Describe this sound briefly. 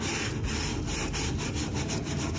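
Scrub Daddy sponge with The Pink Stuff cleaning paste scrubbing the stainless-steel top of a toaster: quick back-and-forth rubbing strokes.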